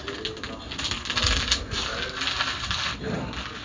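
Clothing being handled and carried about: fabric rustling with light clinks and knocks.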